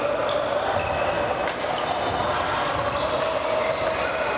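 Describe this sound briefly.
Badminton play on a wooden indoor court: sports shoes squeaking on the floor in many short squeaks at shifting pitches.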